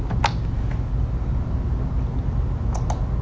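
A few scattered keystrokes on a computer keyboard, two of them close together near the end, over a low steady hum.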